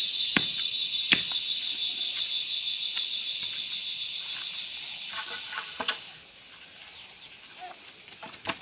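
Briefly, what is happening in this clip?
A chorus of insects sings in a high, rapidly pulsing drone.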